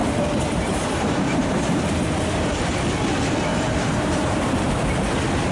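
Loaded autorack freight cars rolling past close by: a steady, loud rumble with the clatter of the wheels on the rails.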